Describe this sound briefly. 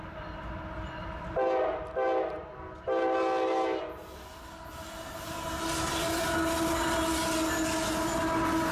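Multi-chime air horn of a CSX intermodal freight's lead diesel locomotive at a grade crossing. It sounds one long blast.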